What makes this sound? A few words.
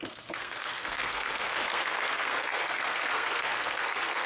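audience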